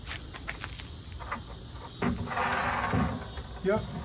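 Knocks and taps on a wooden china hutch as hands work inside its top, with two heavier knocks past the middle. Crickets chirp steadily in the background.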